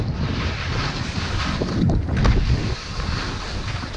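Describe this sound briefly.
Wind buffeting the microphone of a skier skiing downhill, with the hiss of skis turning through snow rising and falling.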